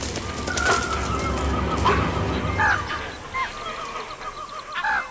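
Rustling and crashing through dry undergrowth as a deer bolts from a tiger's charge, loudest in the first two seconds. Birds call over it in a run of short, hooked notes that fade near the end.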